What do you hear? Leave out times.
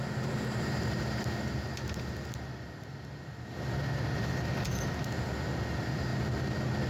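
Bus engine and road noise heard from inside the passenger cabin.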